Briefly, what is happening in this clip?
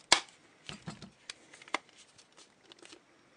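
Sharp plastic clicks and knocks from a Black & Decker cordless screwdriver being handled as its head is refitted.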